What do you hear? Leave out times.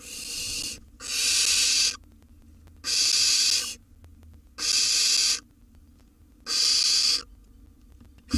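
Barn owl nestlings giving their rasping, hissing snore calls.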